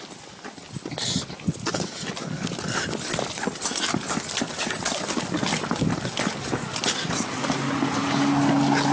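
Footsteps on a concrete sidewalk: irregular sharp clicks and knocks of shoes while walking. A steady low hum joins them near the end.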